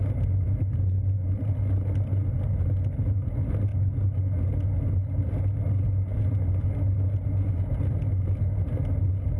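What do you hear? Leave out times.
Steady, loud low rumble of a bicycle riding along a paved path, picked up through a seat-post-mounted GoPro Hero 2 camera.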